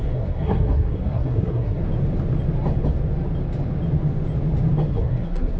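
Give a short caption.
KiHa 187 series diesel railcar's engine idling with a steady low hum, heard from inside the train while it stands waiting at a signal.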